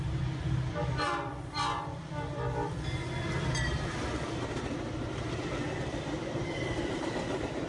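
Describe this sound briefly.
Double-stack container freight train rumbling past.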